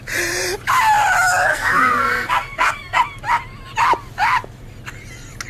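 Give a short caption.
Laughter: a drawn-out laughing voice.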